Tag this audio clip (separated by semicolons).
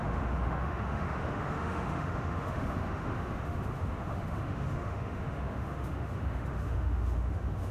Street; City; Country; Traffic; Highway